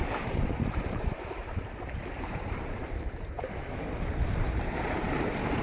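Small sea waves washing and splashing over seaweed-covered shore rocks, with wind buffeting the microphone in a low, gusty rumble.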